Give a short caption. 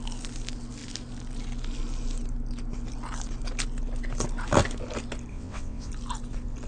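Crunchy bites and chewing of a Korean corn dog, many small crisp crackles spread through.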